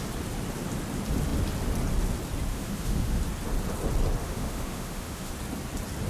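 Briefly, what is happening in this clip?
Steady rain with thunder rumbling.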